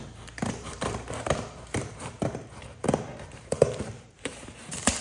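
Cardboard parcel being opened: scissors and fingers working at the packing tape, making an irregular run of sharp snips, taps and scrapes on the box.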